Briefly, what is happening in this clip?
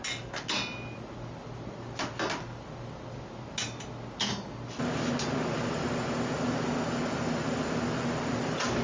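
Steel table-frame parts knocking sharply several times as they are handled and set in place on the bench.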